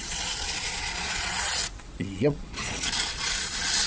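Buck Iceman 864's hollow-ground clip-point blade slicing through a page of phone book paper with a dry, hissing rasp. There are two slicing strokes, one of about two seconds and a shorter one near the end. The factory edge cuts cleanly out of the box.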